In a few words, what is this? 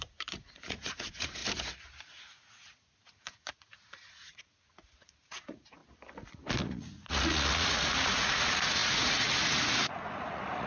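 car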